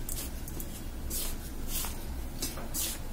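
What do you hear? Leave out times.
Fingers rubbing and stirring dry rice flour in a steel bowl.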